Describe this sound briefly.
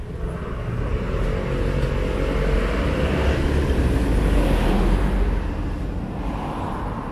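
A motor vehicle passing by.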